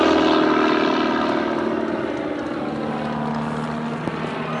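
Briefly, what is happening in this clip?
Pitts Special S-1S biplane's 180-horsepower engine and propeller running at a steady pitch through an aerobatic manoeuvre.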